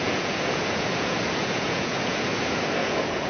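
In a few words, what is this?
water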